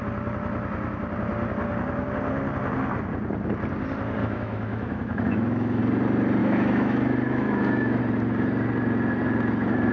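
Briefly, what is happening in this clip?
ATV engine running under load on a rough trail.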